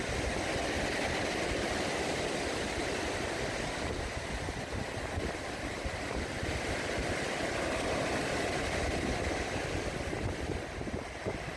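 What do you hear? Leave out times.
Sea surf breaking and washing up a rocky, pebbly shore in slow swells, with wind buffeting the microphone in irregular low gusts.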